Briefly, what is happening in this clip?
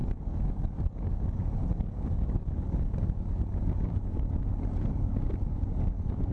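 Big Dog K9 chopper's V-twin engine running under way, with wind rushing over the microphone.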